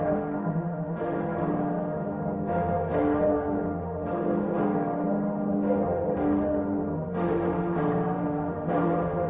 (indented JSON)
{
  "title": "Sens, France - Savinienne et Potentienne",
  "date": "2010-12-24 23:55:00",
  "description": "The two very big bells of the Sens cathedral.\n0:46 mn : the first stroke. The first bell, The Savinienne.\n2:33 : the second bell, the Potentienne.\nRecorded into the tower by -17°C ! It was extremely loud (135 dB, but it was said to us). Doves were flattened on the ground ! The first time they rang after 35 years of silence, an old person was crying, thinking the pope was dead.\nThese two bells are the few ones on the top of bells. Optimally to listen very loud, as it was inside.\nRecord made with Nicolas Duseigne on the christmas mass.",
  "latitude": "48.20",
  "longitude": "3.28",
  "altitude": "76",
  "timezone": "Europe/Paris"
}